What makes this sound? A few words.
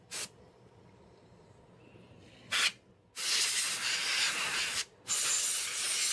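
compressed air can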